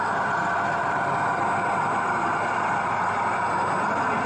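Radio-controlled model tractor running with a steady, unchanging engine-like drone.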